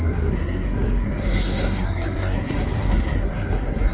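Steady low rumble of a car idling, heard inside the cabin, with a short hissing rustle about one and a half seconds in.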